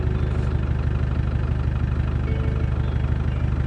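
Land Rover Tdi turbo-diesel engine idling steadily, under a continuous hiss of air escaping from a tyre valve as the tyre is let down for driving on sand.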